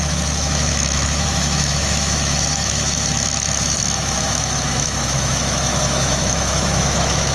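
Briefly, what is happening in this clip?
Rába-Steiger 250 articulated tractor's diesel engine idling steadily.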